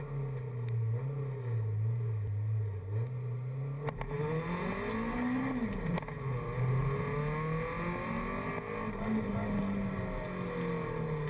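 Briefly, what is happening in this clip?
CRVTEC-swapped Honda Civic EG's four-cylinder engine at race pace, heard from inside the caged cabin. The revs climb and fall again and again with throttle and gear changes.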